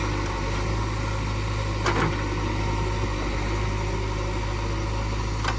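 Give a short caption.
JCB 3DX backhoe loader's diesel engine running steadily under load while the hydraulic backhoe arm digs and pulls.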